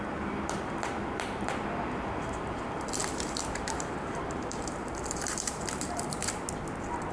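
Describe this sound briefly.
Crispy skin of a fried chicken breast crackling as it is torn apart by hand.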